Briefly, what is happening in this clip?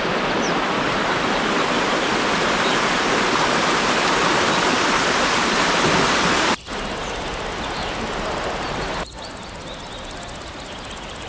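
Small waterfall splashing over rocks into a stream, a steady rush of water.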